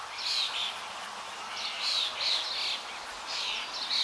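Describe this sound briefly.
Many small birds chirping and singing over a steady outdoor hiss.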